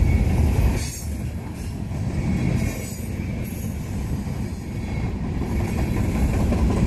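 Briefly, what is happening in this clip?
Freight train cars (covered hoppers, boxcars and tank cars) rolling past close by: a steady rumble of steel wheels on rail with wheel squeal.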